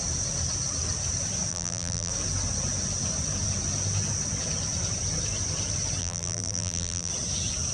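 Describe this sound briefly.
Insects, such as crickets or cicadas, give a steady, unbroken high-pitched drone, over a low background rumble.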